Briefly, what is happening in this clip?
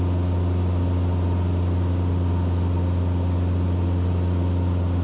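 Mooney M20E's four-cylinder Lycoming IO-360 engine and propeller droning steadily in flight, heard inside the cabin as a deep, even hum that does not change.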